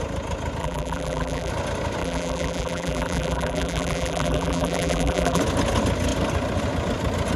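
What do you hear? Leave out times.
International B-275 tractor's diesel engine running steadily under load.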